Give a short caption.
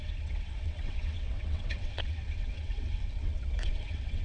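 Underwater pool sound picked up by a submerged camera.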